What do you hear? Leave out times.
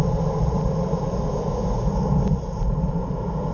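Wind rushing over the microphone of a bicycle-mounted action camera on a fast road descent: a steady low rumble.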